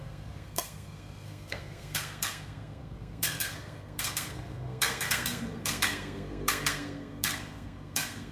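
Caged Fischer's lovebird making a string of short, sharp, clicky sounds, about eighteen, irregularly spaced and thickest in the middle, over a low steady hum.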